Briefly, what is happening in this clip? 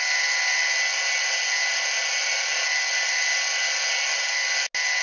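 Wood lathe running with a steady, high-pitched whine made of several level tones.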